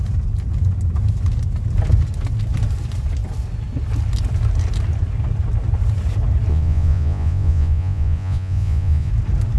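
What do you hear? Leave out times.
Car cabin noise while driving on a dirt road: a steady low rumble of engine and tyres heard from inside the car.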